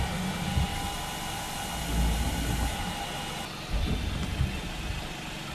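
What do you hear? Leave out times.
Metalworking machine tool running steadily, a high whine over a hiss.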